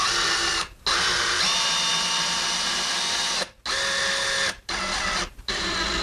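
A DeWalt cordless drill driving a screw through a metal blind bracket into pre-drilled holes in wooden window molding. It runs in about five short bursts with brief pauses between them, and the motor whine shifts pitch from burst to burst.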